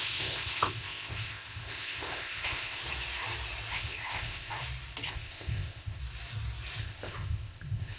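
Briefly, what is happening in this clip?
Paneer curry gravy sizzling in a kadhai as water is poured in.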